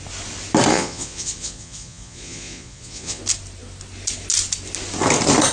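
Plastic Lego Technic parts being handled: one sharp clack about half a second in, a few light clicks, then a short rattling clatter near the end as the assembly lands on a pile of loose Lego pieces.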